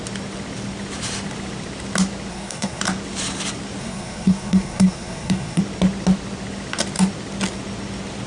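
Light, irregular clicks and taps of porcelain being handled, about a dozen, bunched toward the middle: a broken piece of a pierced porcelain basket being fitted into its rim, porcelain clicking against porcelain under the fingers.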